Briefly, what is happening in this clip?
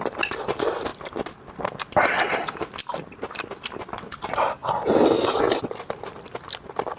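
Close-up eating sounds: wet lip smacks and chewing clicks with several louder sucking slurps as soft braised fish is eaten from chopsticks.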